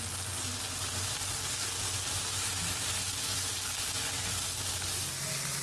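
Sliced mushrooms and onions sizzling steadily in a frying pan as a spatula stirs them, with a sharp tap a little under half a second in and a few light scrapes.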